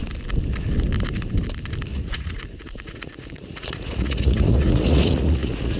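Touring skis sliding and crunching through fresh powder with pole plants, over a rumble of wind on the microphone; it grows louder about two thirds of the way through.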